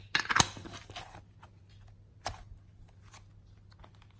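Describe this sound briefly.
Soft clay being worked out of thin flexible plastic moulds and handled: scattered clicks and crackles of the plastic, with longer stretches of peeling, tearing sounds.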